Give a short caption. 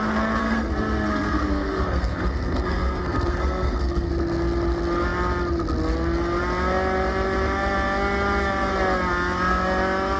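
Race car engine heard from inside the cockpit, run hard on a qualifying lap around a short oval.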